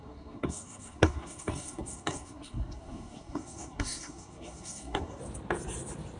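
Chalk writing on a blackboard: faint, irregular scratching strokes with sharp taps where the chalk strikes the board, the sharpest a little over half a second in and another near the end.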